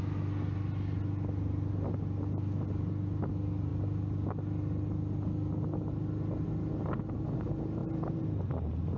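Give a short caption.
Royal Enfield Meteor 350's single-cylinder engine running at a steady cruise.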